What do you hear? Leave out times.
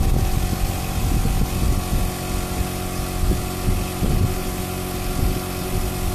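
A motor running steadily, giving several steady hums over an uneven low rumble and a hiss.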